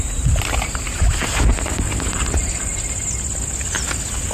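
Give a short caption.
Hands handling a freshly caught fish and working a single hook out of its mouth.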